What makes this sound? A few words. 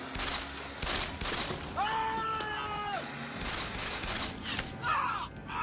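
gunshot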